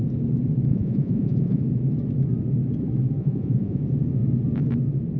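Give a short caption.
Steady low rumble of cabin noise inside an Airbus A330-300 in flight: airflow and its Rolls-Royce Trent 772B engines heard from a window seat.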